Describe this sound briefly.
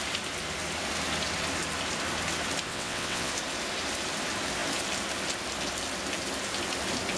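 Heavy rain pouring down steadily.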